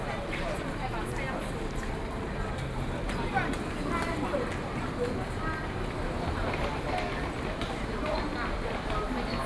From the MRT station to the High Speed Rail Station, Sony PCM D50 + Soundman OKM II
高雄市 (Kaohsiung City), 中華民國